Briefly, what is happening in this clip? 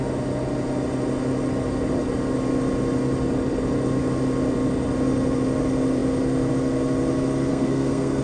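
Honda CB650R's 649 cc inline-four with its stock exhaust, heard on board while cruising at a nearly steady speed, the engine note drifting only slightly up and down.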